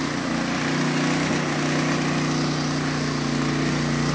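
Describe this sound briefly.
Small engine-driven portable water pump running steadily at a constant speed, pumping water through its hoses.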